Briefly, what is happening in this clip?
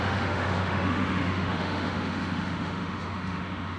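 An engine running at a steady pitch with a low hum, slowly fading away.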